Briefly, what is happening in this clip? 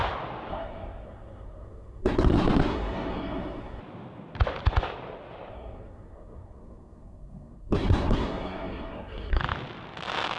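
Fireworks display: clusters of sharp bangs from bursting shells, each trailing off in a hissing crackle.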